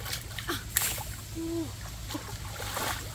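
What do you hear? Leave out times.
Shallow muddy stream water splashing and sloshing as hands grope through it to catch fish and frogs, with a few sharper splashes.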